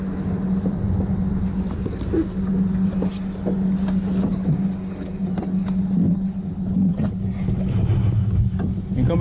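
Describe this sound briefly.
Electric bow-mount trolling motor, steered by a foot pedal, running at a steady hum.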